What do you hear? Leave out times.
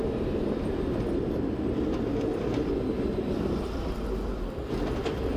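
Mack Granite plow truck driving along a snow-covered road, its plow and wing blade pushing snow aside: a loud, steady, low rushing rumble of engine, tyres, wind and spraying snow, heard from outside the cab, with scattered light clicks.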